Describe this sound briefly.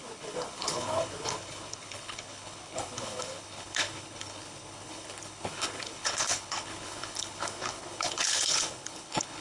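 Baking paper rustling and crinkling in short bursts, with small clicks and taps, as whole sea bass are turned and brushed with sauce on a paper-lined baking dish.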